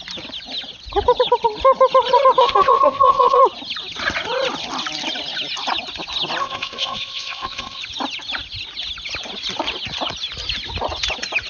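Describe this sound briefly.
Chickens clucking and calling, with a dense high-pitched chatter of many small calls throughout.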